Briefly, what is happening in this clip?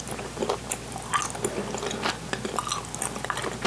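Close-up open-mouthed chewing of sticky Swedish gummy candy: a steady run of wet, irregular clicking and smacking mouth sounds as the candy sticks to the teeth.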